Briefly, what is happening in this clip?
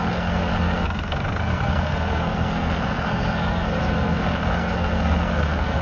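Tractor engine running steadily with a low hum.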